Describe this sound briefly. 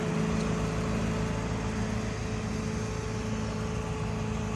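Case 730 tractor's four-cylinder gas engine running steadily as the tractor drives.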